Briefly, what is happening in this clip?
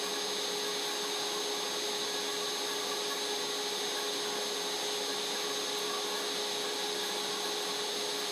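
CNC router spindle running steadily while its bit carves a foam nose cone. It makes an unbroken whine over a rushing noise, with no pauses or changes in speed.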